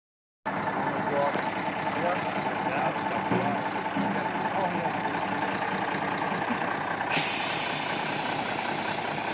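Mack truck's diesel engine idling steadily, close by. About seven seconds in, a long steady hiss of air from the truck's air brake system starts up over the engine.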